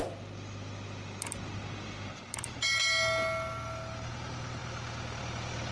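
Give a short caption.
JCB 3DX backhoe loader's diesel engine running steadily as the machine drives.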